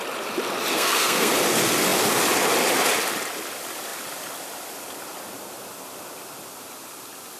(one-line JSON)
{"title": "Ars-en-Ré, France - The sea on a jetty", "date": "2018-05-22 10:00:00", "description": "On a jetty, the beautiful waves during a time when the sea is going slowly to low tide.", "latitude": "46.19", "longitude": "-1.51", "timezone": "Europe/Paris"}